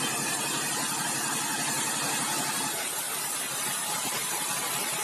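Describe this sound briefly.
Large sawmill band saw running and ripping bengkirai hardwood boards fed through by hand.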